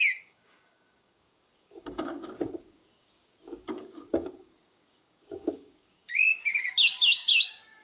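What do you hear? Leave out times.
Orange-headed thrush singing.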